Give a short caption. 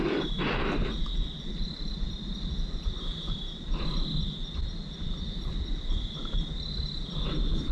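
Footsteps crunching on dry leaves and a dirt path.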